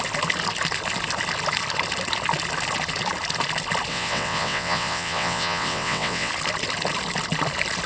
Mosebacke Torg, Fontänen 1m
The Fountain 1m at Mosebacke Torg for World Listening Day.